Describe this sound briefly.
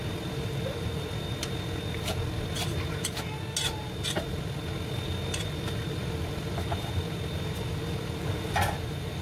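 Knife chopping green onions on a wooden cutting board: scattered sharp knocks.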